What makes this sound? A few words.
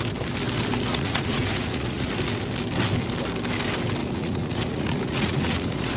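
plastic bag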